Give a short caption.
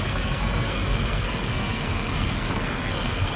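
Steady chorus of forest insects: a continuous high shrill buzz with a faster pulsing trill under it.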